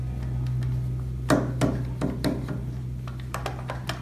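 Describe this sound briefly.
Screwdriver clicking and scraping against the plastic case of a DeWalt 12-volt NiCd drill battery pack as its screws are worked loose.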